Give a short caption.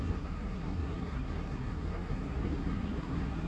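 Scania K230UB bus under way, heard through an open floor hatch: its 9.3-litre Scania DC09 engine and ZF Ecomat IV 6HP504C automatic gearbox running steadily, with a faint whine that comes and goes a few times.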